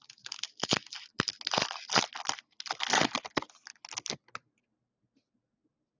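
Foil wrapper of a Topps Allen & Ginter Chrome baseball card pack being torn open and crinkled as the cards are pulled out: a crackling, rustling noise with sharp crackles for about four seconds, stopping about four and a half seconds in.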